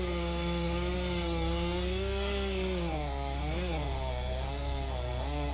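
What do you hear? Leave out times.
Two-stroke chainsaw running hard and cutting wood, its pitch sagging and recovering again and again as it loads up in the cut.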